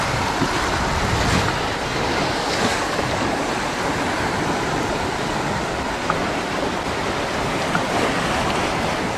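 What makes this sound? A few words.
wind and water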